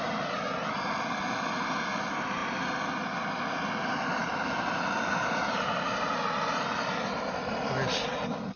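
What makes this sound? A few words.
propane torch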